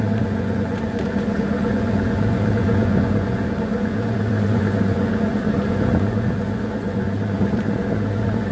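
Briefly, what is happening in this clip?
Small tanker's diesel engine running under way, a steady deep drone whose lowest hum swells and drops unevenly.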